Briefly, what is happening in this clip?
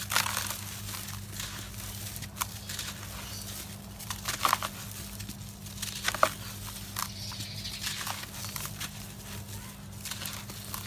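Dry cement lumps being crushed and crumbled by hand, gritty crunching with powder and grit pouring into a plastic tub.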